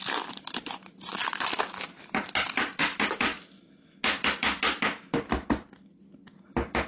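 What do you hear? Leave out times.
A baseball card pack's wrapper crinkling and tearing as it is opened.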